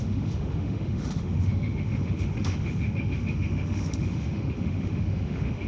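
An insect chirping: a rapid, even run of high chirps that starts about one and a half seconds in, over a steady low rumble.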